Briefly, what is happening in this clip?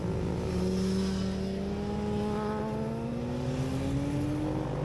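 Several motorcycles accelerating through a hairpin bend one after another, their engines revving up and easing off so the pitch keeps rising and falling as they pass.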